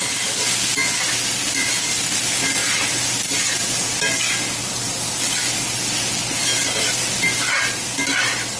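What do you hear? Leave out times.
Rice cake cubes, bean sprouts and chives sizzling in a hot cast-iron skillet with soy and oyster sauce.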